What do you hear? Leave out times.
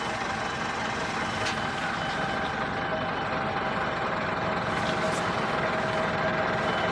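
Articulated lorry reversing.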